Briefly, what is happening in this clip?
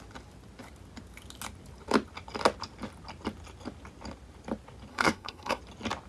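A person biting and chewing crispy batter-fried chicken drumettes ('tulip' wings): irregular, sharp crunches of the fried coating, up close.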